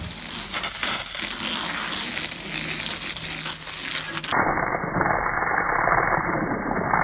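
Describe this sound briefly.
Water spray hitting a muddy core aerator, washing mud off its wheels and housing: a steady hiss.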